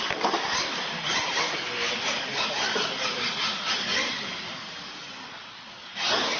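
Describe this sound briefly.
Electric R/C monster truck motors whining and revving up and down in bursts, with tyres scrubbing on a concrete floor and a few sharp knocks from the truck landing or tumbling.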